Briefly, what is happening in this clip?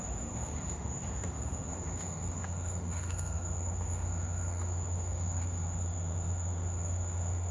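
Night insect chorus of crickets: a steady, high-pitched trill over a low steady rumble.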